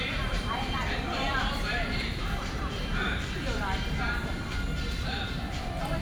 in the Park, traffic sound, birds sound, Many elderly people are doing aerobics
Taoyuan District, Taoyuan City, Taiwan